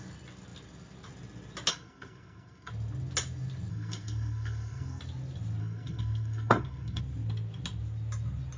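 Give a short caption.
Ratchet wrench clicking irregularly with metal tool clinks as the bolts of a motorcycle's rear sprocket are worked.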